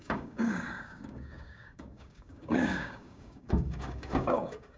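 Knocks and scrapes of a heater box assembly being shoved and worked into position, mixed with a person's grunts and hard breathing from the effort.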